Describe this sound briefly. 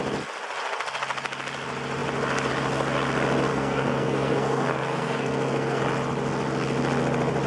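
Robinson R44 helicopter's six-cylinder piston engine and main rotor running steadily on the ground.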